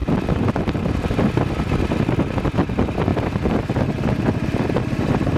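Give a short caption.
BSA WM20 motorcycle's single-cylinder side-valve engine running steadily under way at road speed.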